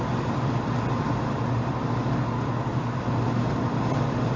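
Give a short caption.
Steady engine and road noise inside a moving car's cabin, a low even hum with tyre rumble.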